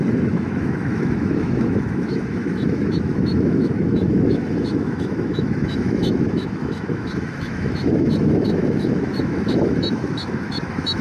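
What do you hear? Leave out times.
Kubota combine harvester's diesel engine and threshing machinery running steadily as it cuts rice.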